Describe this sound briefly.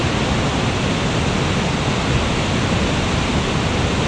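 Tall waterfall pouring down a cliff onto rocks and a rocky river.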